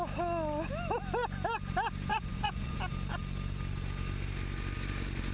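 A vehicle engine idling steadily. Over it, in the first three and a half seconds, comes a run of about nine short calls that each rise and fall in pitch, the first one long and the rest quickening to about three a second, with two faint ones near the end.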